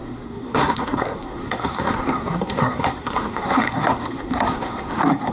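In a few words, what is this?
handling noise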